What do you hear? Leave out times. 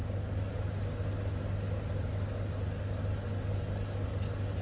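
Steady low machine hum.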